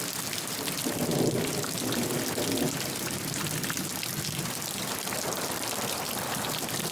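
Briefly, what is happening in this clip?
Steady rain falling, a dense haze of many fine individual drop ticks.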